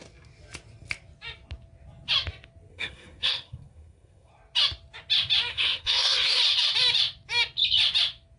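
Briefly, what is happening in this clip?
Zebra finches calling: short repeated calls scattered throughout.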